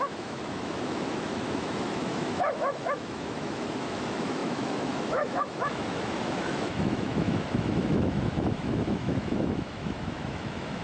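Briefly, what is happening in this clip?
Pawtuxet River in flood, white water rushing steadily under a bridge.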